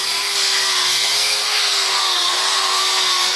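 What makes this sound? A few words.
angle grinder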